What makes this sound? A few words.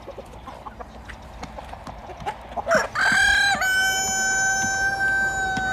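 rooster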